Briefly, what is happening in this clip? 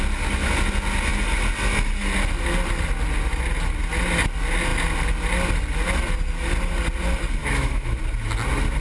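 Autocross race car's engine heard from inside the cabin under hard driving, its revs climbing and dropping again and again with gear changes and corners, over a constant heavy low rumble.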